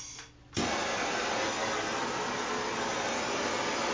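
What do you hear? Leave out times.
Handheld gas torch: gas hisses briefly.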